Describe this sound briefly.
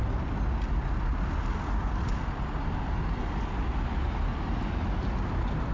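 City street traffic.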